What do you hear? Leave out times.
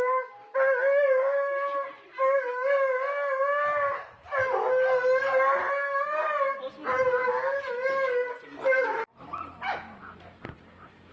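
Alaskan malamute "singing".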